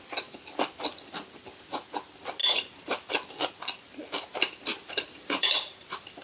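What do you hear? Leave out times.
Close-up chewing and crunching of food in the mouth: a steady run of small wet clicks and crunches.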